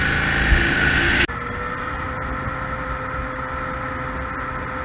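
Motorcycle engine running at a steady, low town speed with wind and road noise, as picked up by a camera on the bike. About a second and a half in the sound cuts abruptly to a quieter, steady engine hum with one held tone.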